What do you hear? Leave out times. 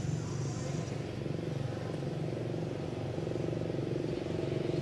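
A motor vehicle's engine running steadily with a low hum.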